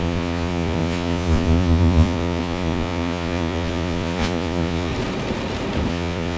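Steady noise of a car driving on a wet road in rain, heard from inside the cabin: tyre hiss and rain on the car, with a few faint ticks.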